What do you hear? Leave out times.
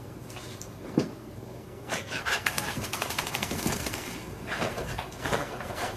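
Small Lhasa-poo dog romping in a post-bath frenzy, its breathing and scrabbling heard in short bursts.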